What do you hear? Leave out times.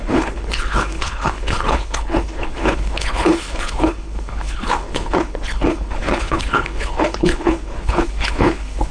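Close-miked crunching and chewing of matcha shaved ice: a dense run of brittle crunches.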